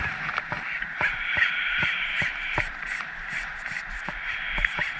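Crows cawing in harsh calls, a long stretch a little over half a second in and a shorter one near the end, with scattered light clicks and taps throughout.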